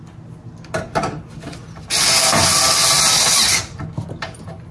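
Cordless electric screwdriver running for under two seconds, driving a screw into the computer case's sheet-metal drive cover. A few light clicks and taps come just before it and again after it stops.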